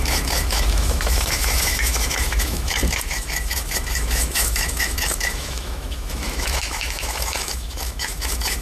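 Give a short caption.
A brush scrubbing caked dirt out of a vintage 1950s Wahl barber clipper's head, in rapid strokes with a few short pauses, and light knocks and clinks of the metal clipper parts being handled.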